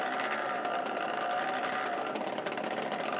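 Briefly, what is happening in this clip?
Several small engines on a hand-built eight-engine helicopter running together at idle.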